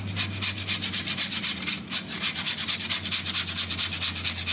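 A frozen peach scraped back and forth on a fine handheld metal grater, giving quick, even rasping strokes about five a second, over a steady low hum.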